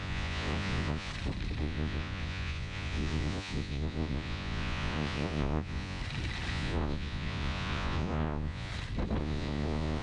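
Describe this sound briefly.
Wind buffeting the microphone of a camera skiing downhill, a steady low rumble.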